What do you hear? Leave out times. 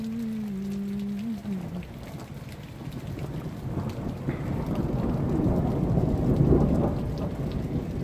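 Steady rain falling.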